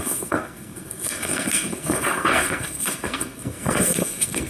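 Pages of a picture book being turned and handled: faint paper rustling with scattered soft clicks and taps.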